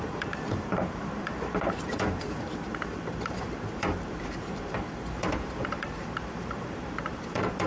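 Irregular small clicks and taps of needle-nose pliers working a rubber grommet through a mounting hole in the plastic frame of a Cougar Vortex PC fan. The loudest clicks come about two and four seconds in, with a short cluster near the end.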